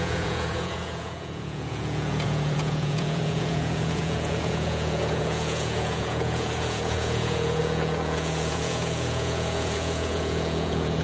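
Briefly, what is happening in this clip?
Small Mercury outboard motor running steadily at high throttle, with water rushing past the hull and wind on the microphone.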